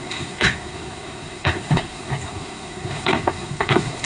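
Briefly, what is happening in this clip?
Kittens' paws and claws, and a feather wand toy, tapping and scratching on a hard laminate tabletop during play: irregular sharp clicks.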